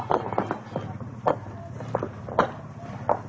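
Concrete interlocking paving stones clacking against each other as they are laid by hand: about seven sharp, irregular knocks.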